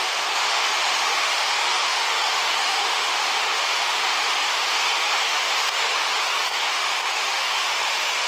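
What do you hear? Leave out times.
Steady rushing hiss of small Mediterranean waves breaking and washing up a sandy beach, with no single wave standing out.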